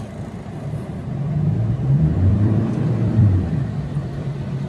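Toyota Hilux 4x4 automatic pickup's engine revving as the truck accelerates away from a standstill in mud, in 4x4 high with traction control off, heard from inside the cab. The revs climb about a second in, are loudest around two to three and a half seconds, then settle to a steady pull as the truck gets out of the mud without trouble.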